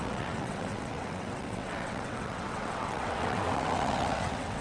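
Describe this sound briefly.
Road traffic going by on a busy road.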